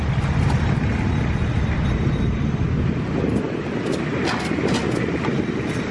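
Street traffic: a steady low rumble of passing vehicles, heaviest for the first three seconds or so and then easing, with a few light clicks in the second half.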